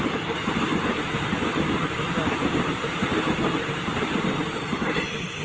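Electric commuter train passing at speed close by: a loud rush of wheels on rail with rapid clatter, dropping away just before the end as the last car goes by.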